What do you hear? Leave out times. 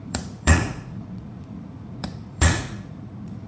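Hand hammer striking a chisel to cut rune lines into a cold metal pendant.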